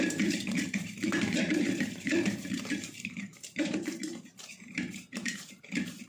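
Hands kneading oiled wheat-flour dough in a stainless steel bowl: the dough is pressed and slapped against the metal in irregular strokes, with light knocks and scrapes of the bowl.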